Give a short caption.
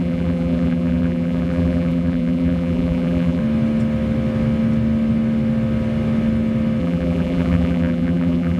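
Steady cabin noise of a Boeing 737-800 climbing after takeoff: the drone of its CFM56-7B turbofan engines and the rush of airflow. Two steady hum tones sit over the rush.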